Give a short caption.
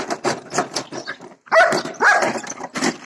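German shepherd barking at a lawn mower.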